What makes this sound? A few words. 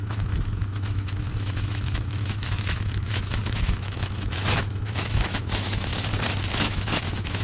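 plastic bag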